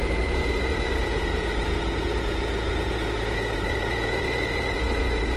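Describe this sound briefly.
Triumph Tiger 800 XC's three-cylinder engine running as the motorcycle rides along a tarmac road, with tyre and wind noise; the engine note eases slowly down.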